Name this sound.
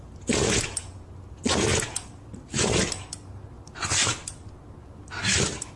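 dog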